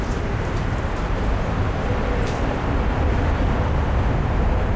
Ambient de ciutat Nocturn Rumble
Nocturn, ciutat, Rumble, Ambience, de